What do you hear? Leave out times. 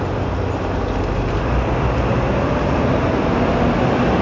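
Riverboat's diesel engine running during a docking manoeuvre.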